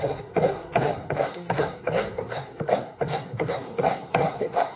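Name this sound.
draw knife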